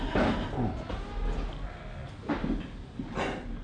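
Three sharp knocks and rattles, unevenly spaced, from goats bumping the steel panels of their pens.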